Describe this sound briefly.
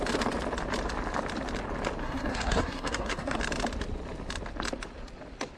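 Electric mountain bike (Merida eONE-Sixty) rattling down a dirt singletrack: tyres running over dirt and loose stones, with the chain and frame clattering over the bumps.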